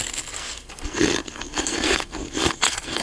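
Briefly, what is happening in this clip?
Close-up crunchy bites into dry, powdery snowballs of refrozen ice, with chewing between the bites.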